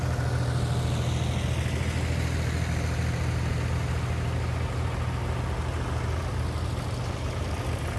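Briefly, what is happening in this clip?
Vintage farm tractors, among them a grey Ferguson and a red Massey Ferguson, passing one after another in a procession, their engines running steadily. Their pitch sweeps as each machine goes by.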